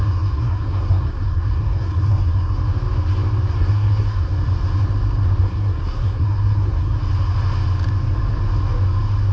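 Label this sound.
engine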